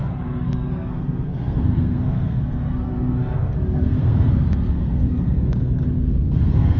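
A steady low rumble with faint, wavering distant voices over it.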